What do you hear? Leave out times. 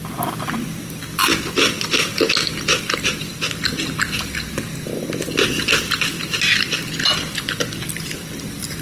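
Crunchy cacao protein granola being bitten and chewed.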